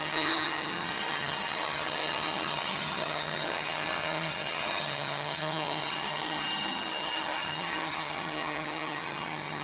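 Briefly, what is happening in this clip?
CNC router spindle cutting into painted wood boards: a steady whine whose held tones shift in pitch a few times as the bit works through the wood.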